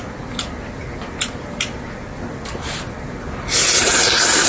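A man slurping instant ramen noodles: a loud hissing suck of air and noodles starts almost four seconds in, after a few faint clicks.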